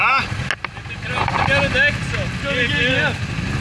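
Motorcycle engine running steadily at idle, with raised voices calling out over it in short phrases.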